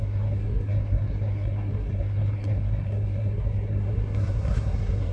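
Steady low engine hum, like a motor idling, with a brief noisy swish about four and a half seconds in.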